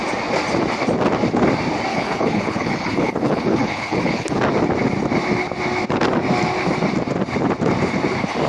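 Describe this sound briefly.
Indian Railways passenger train running at speed: a loud, continuous rumble and rattle of coach wheels on the track, with irregular clicks over the rail joints.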